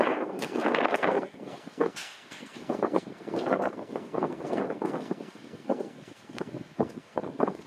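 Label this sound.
wind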